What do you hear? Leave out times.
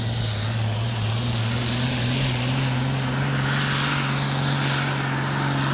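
Caterpillar diesel engine of a pulling semi truck at full throttle under the load of a weight-transfer sled.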